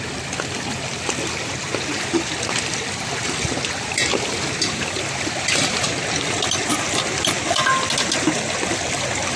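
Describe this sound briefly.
Shallow seawater trickling through a channel among shore rocks at low tide.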